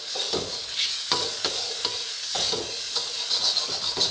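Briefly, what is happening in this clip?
Wooden spatula stirring and scraping stir-fry ingredients around an aluminium wok in a run of quick scrapes and taps, over a light sizzle of frying.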